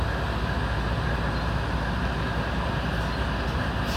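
Electric train running, heard from inside the front car: a steady rumbling noise of wheels on rails and traction motors, with a brief faint hiss about four seconds in.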